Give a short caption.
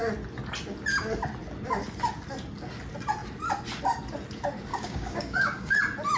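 A litter of young Rhodesian Ridgeback puppies whimpering and squeaking while they feed from a shared bowl, with many short high calls overlapping.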